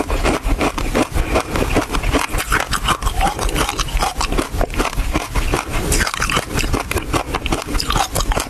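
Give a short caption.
Close-miked crunching of ice with basil seeds frozen in it, bitten and chewed.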